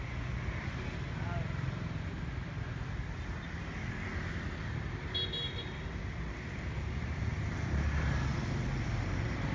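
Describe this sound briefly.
Night street traffic heard from a moving vehicle: a steady low engine and road rumble.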